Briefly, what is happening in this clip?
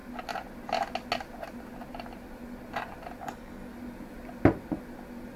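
Hands handling small hardware parts over a clear acrylic frame make irregular light clicks and taps.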